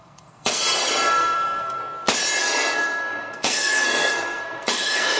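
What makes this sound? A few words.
revolver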